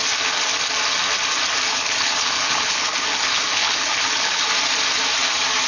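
Potato cubes frying in hot oil in a nonstick kadai: a steady sizzle.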